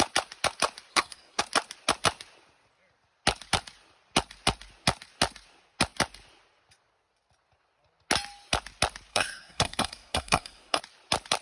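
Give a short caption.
Pistol-caliber carbine firing in a USPSA stage.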